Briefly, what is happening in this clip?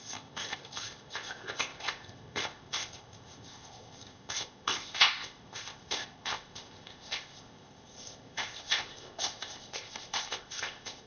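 A deck of tarot cards being shuffled by hand: a long run of quick, irregular slaps and flicks of card against card.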